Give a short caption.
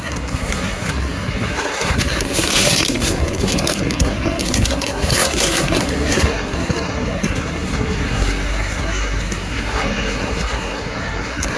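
Wind rumbling on the microphone while walking.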